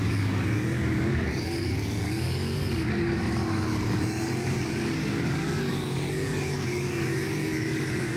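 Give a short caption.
Race car engines running as the cars lap the track: a loud, continuous engine sound whose pitch wavers gently up and down as the cars go around.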